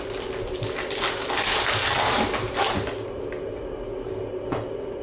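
Foil wrapper of a basketball trading-card pack being torn open and crinkled, loudest around one and a half seconds in, then a few light clicks as the cards are handled.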